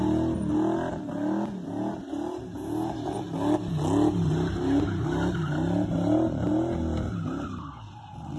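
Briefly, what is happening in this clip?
Small pickup truck doing donuts: its engine note rises and falls in quick, regular waves under the throttle while the rear tyres squeal and skid.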